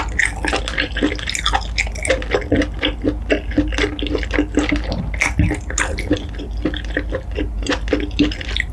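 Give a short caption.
Close-miked wet chewing and mouth sounds of someone eating steamed king scallop in spicy sauce: a quick, uneven run of small wet clicks and smacks.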